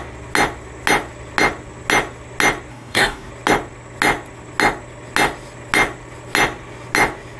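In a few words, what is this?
hammer on anvil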